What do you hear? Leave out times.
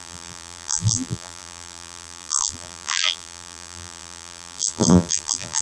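Computer keyboard and mouse clicks over a quiet room: a few double clicks.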